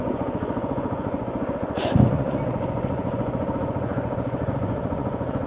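Dirt bike engine idling steadily with an even, rapid pulse, and a single short clack about one and a half seconds in.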